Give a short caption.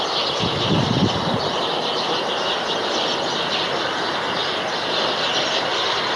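Steady distant city background noise, an even hiss with no single source standing out.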